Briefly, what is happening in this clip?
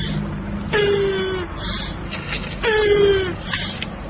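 Tortoise calling with its mouth wide open.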